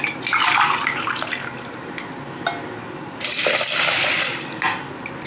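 Water poured from a glass onto washed raw rice in a steel bowl, in several separate pours. The longest and loudest comes about three seconds in and lasts about a second. This is the measured water being added for cooking the rice.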